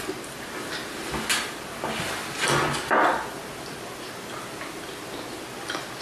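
Chewing a fried chicken sandwich: a few scattered soft crunches and mouth clicks, the loudest about three seconds in.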